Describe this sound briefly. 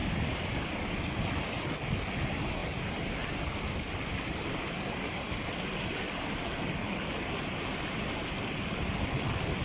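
Steady rush of stream water spilling over rocks in small cascades.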